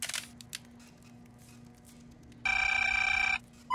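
A telephone ringing once: a single steady ring just under a second long, about two-thirds of the way in, with a short click near the start.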